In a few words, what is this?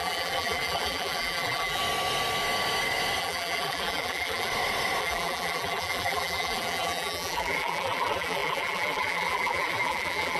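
hair dryer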